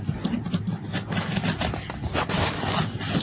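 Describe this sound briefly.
Box cutter slitting the packing tape on a cardboard box, with irregular scratching and crinkling of tape and cardboard.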